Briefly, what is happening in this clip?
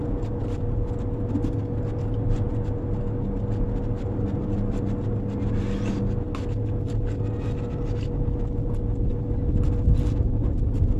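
Hand-eating sounds: fingers mixing rice, fried fish and vegetables on a plate, giving many small clicks and scratches over a steady low hum.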